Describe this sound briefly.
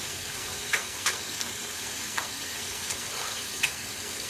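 Food sizzling steadily in a frying pan.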